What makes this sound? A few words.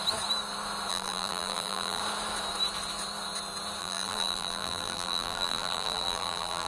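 drone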